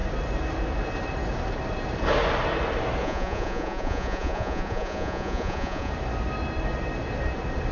U Stýblů Praha, Česká republika - Passage
live in the passage